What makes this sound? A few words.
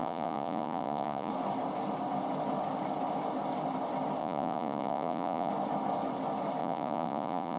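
metal lathe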